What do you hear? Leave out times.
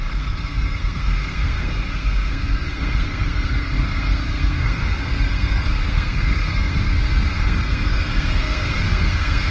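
Ducati Multistrada's V-twin engine running steadily at a moderate cruise, under heavy wind rumble on the camera microphone.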